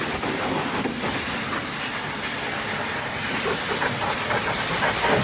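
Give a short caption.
High-pressure washer jet blasting mud off a truck's tyres and chassis.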